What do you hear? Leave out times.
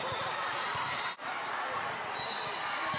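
Busy gymnasium hubbub: many voices talking at once, with scattered dull thuds of volleyballs being hit and bouncing on the court.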